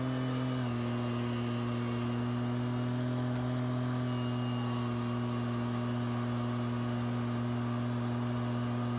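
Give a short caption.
Riding mower engine running steadily at working speed.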